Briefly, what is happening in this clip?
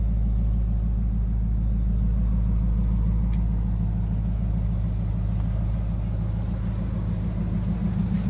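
Supercharged 5.4-litre V8 of a 2001 Ford Lightning SVT pickup idling with a steady low rumble.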